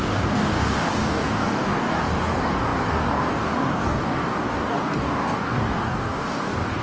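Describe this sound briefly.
Steady urban background noise in a roofed shopping arcade.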